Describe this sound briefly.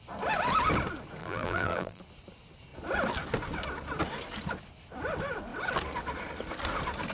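Electric motor and geared drivetrain of an Axial SCX10 1/10-scale RC crawler whining under throttle, picked up by a camera mounted on the crawler.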